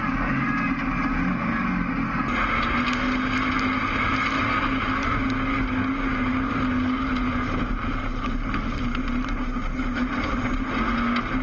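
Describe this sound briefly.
Formula Offroad buggy's engine running hard at a steady high pitch, heard from a camera inside the cockpit.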